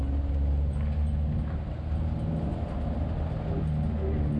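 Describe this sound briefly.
Pickup truck driving down a rough dirt road, heard from its open cargo bed: a steady low engine and road rumble with the rattle of the bed.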